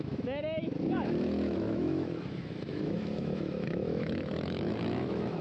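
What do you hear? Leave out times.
Trials motorcycle engine blipped and revved again and again.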